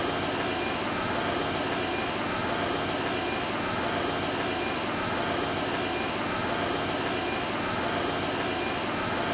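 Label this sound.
machinery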